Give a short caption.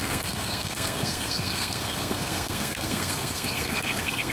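Hoofbeats of a ridden horse moving over arena sand, a faint run of soft thuds.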